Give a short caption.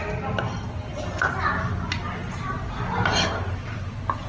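Cleaver slicing baby corn on a round wooden chopping board.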